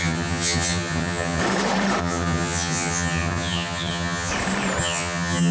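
Small birds calling, many short high chirps that slide downward, repeated over a faint steady high hum. A brief low rumble near the end.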